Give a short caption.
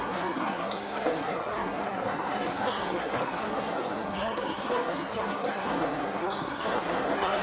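Basketball game in a sports hall.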